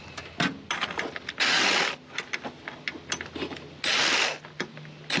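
Cordless drill/driver spinning a Torx bit on a throttle body mounting bolt in three short bursts, with clicks and knocks of the bit and tool on metal between them.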